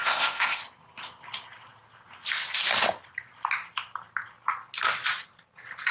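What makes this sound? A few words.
monkey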